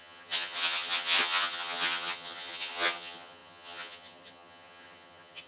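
Masking paper and tape wrapped around a tyre crinkling and rustling as they are handled, a dense crackle starting about half a second in and lasting some two and a half seconds, followed by a few faint ticks.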